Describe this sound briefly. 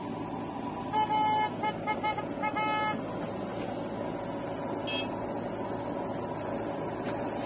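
Diesel engines of farm tractors and a backhoe loader running steadily.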